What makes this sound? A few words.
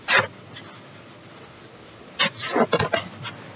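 camera handling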